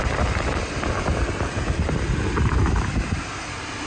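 Low rumbling noise buffeting the microphone, with scattered short knocks, easing off about three and a half seconds in.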